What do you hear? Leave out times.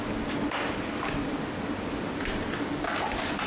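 Scattered soft taps and clicks of hands working during a body massage.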